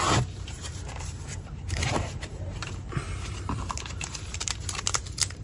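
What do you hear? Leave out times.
Foil booster-pack wrapper being handled, crinkled and torn open, in short rustling bursts.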